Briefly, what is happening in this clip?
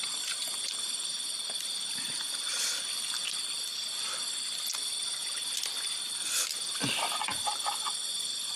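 Steady, high-pitched chorus of insects such as crickets, with scattered short knocks and clicks.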